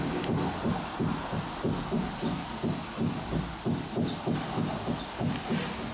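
Soft, low thumps repeating evenly about three times a second, like a slow pulse.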